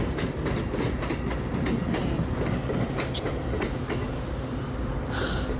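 Metra commuter train rolling over the yard tracks, steel wheels clicking irregularly over rail joints and switches above a steady low rumble, with a brief hiss near the end.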